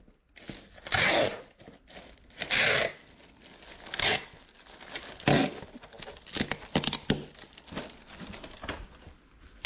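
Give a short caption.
Adhesive tape pulled off the roll in several short rasping pulls, about six, with plastic packing material crinkling in between.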